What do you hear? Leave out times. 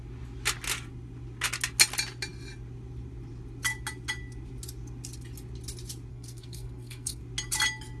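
Metal tongs clicking and clinking against a foil-lined pan as sausages are handled, in scattered clusters over a steady low hum.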